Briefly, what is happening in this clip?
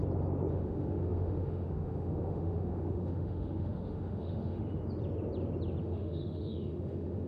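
Boeing 787-8 jet airliner's twin turbofan engines rumbling high overhead, slowly fading as it moves away.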